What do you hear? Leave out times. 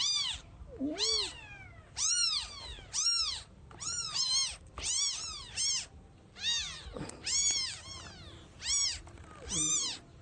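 Newborn kittens meowing over and over.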